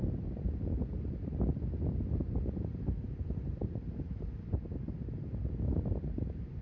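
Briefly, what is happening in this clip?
Electric train (JR West 223 series) running at low speed: a low rumble of wheels on rail with irregular clanks, fading over the stretch.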